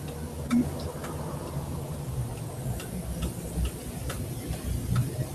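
A few faint, irregular clicks over quiet room tone. The loudest comes right at the start and another about half a second in.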